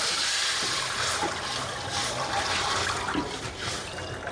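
Water poured from a bowl into a hot wok where garlic has just been fried in oil: loud hissing at first, fading to a softer splashing pour as the pan cools.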